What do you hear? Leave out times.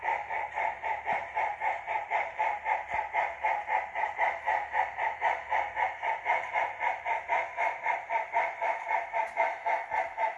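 Onboard WOW sound decoder in an On3 model steam locomotive, playing a steady, even rhythm of steam exhaust chuffs through the model's small speaker as the locomotive pulls its train.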